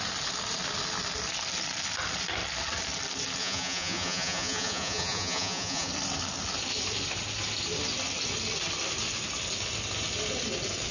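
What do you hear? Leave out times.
Pomfret fish frying in shallow oil in a nonstick pan, a steady sizzle, with a spatula scraping and knocking against the pan a few times as the pieces are turned and lifted out.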